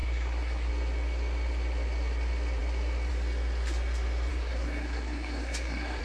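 Steady low rumble with a faint hum, like a fan or other room machinery running, with a couple of faint clicks in the second half.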